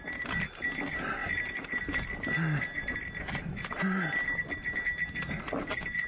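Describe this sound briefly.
Mountain bike rattling and knocking over a rocky dirt trail.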